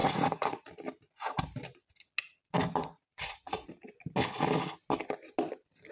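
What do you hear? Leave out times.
A plastic bottle of white glue squeezed over and over into a plastic tub, giving a string of short, irregular squelching bursts as glue and air are forced from the nozzle.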